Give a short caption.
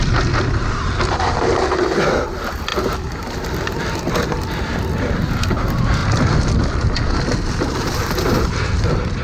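Luna X2 electric mountain bike ridden fast down a dirt singletrack: steady rush of tyre and wind noise, with the crackle of tyres over dry leaves and dirt. Occasional sharp knocks from the bike going over bumps.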